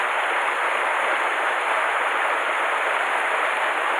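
Small cascade on a rocky mountain stream pouring into a pool: a steady rush of falling water.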